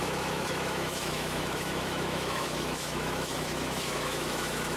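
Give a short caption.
Stump grinder running steadily, its engine holding an even, unchanging pitch with no sharp knocks.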